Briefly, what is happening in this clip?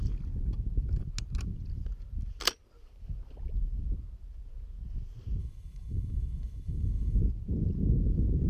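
Wading through shallow sea water: a steady low sloshing of legs pushing through the water in uneven surges.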